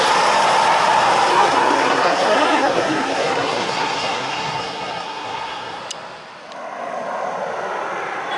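Lockheed C-130 Hercules passing low overhead, its four turboprop engines a loud, steady drone that fades over the next few seconds. After a short lull, another aircraft's engine noise swells again near the end.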